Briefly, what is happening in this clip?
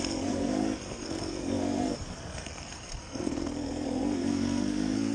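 Dirt bike engine revving up and down over and over as it is ridden on a tight woodland trail, the throttle opened in bursts and rolled off between them.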